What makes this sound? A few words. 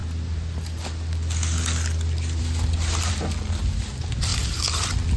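ferro rod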